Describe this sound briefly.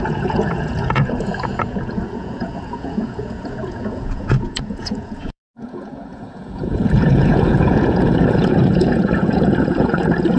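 Scuba diver breathing through a regulator underwater, heard through the camera housing: a rush of exhaled bubbles.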